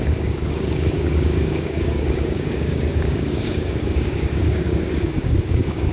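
Low, steady rumble of a departing diesel-hauled express train pulling away down the line, with wind buffeting the microphone and a brief low thump about five seconds in.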